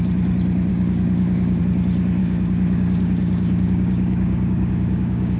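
A large engine or generator running steadily at idle: a loud, unbroken low hum with a fast, even pulse beneath it.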